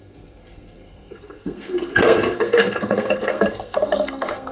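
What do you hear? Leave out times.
Ice cubes tipped into a drink, clinking against the container and splashing into the liquid.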